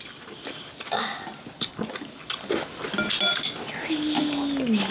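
Mealtime sounds of noodle soup being eaten: chopsticks and spoons clicking against glass bowls and noodles being slurped. Near the end a low voice-like sound slides down in pitch for about a second.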